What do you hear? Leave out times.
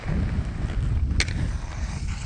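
Aggressive inline skate wheels rolling on skatepark concrete.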